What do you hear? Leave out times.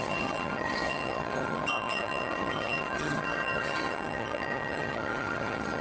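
Wind chimes ringing, several pitches sounding and overlapping.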